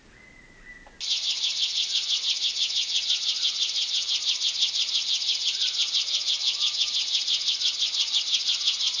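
Insect's high, rapidly pulsing buzz, starting abruptly about a second in and cutting off abruptly near the end.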